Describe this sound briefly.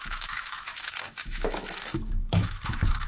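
Rapid clicking of a plastic speed cube's layers being turned quickly by hand.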